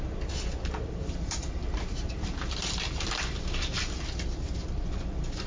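Trading cards being slid into soft plastic sleeves and handled: faint, scattered plastic rustles and card slides, with a small tap about a second in.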